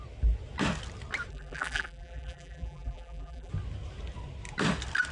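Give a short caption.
Felling axe chopping into a log, swung one-handed.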